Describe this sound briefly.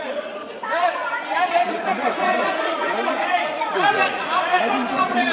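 Many voices talking over one another at once in a large hall, with no single speaker standing out.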